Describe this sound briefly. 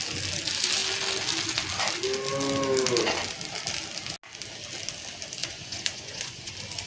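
Chakuli batter sizzling on a hot iron tawa, a steady hiss that fades as the pancake cooks.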